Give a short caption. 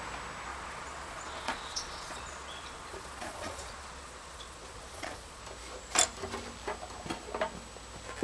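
Gasoline draining from a motorcycle fuel tank into a plastic bucket.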